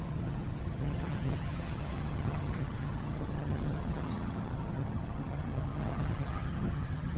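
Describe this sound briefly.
Street traffic noise, with wind buffeting the microphone in uneven gusts.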